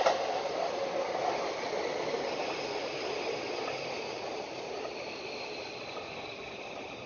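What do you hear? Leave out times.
Orange-and-green JR Tokaido Line commuter electric train running through the station at speed without stopping.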